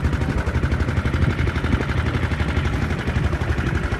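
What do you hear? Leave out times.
Small river boat's engine running with a fast, even chugging that holds steady throughout.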